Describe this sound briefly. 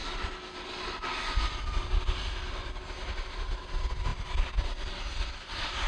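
Business jet's turbofan engines droning as it departs and climbs away.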